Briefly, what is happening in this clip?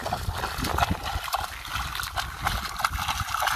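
Shallow seawater sloshing and splashing as a German shepherd wades through it along the shoreline.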